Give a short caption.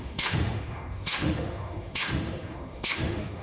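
Popcorn-bag aluminium foil mounting machine running.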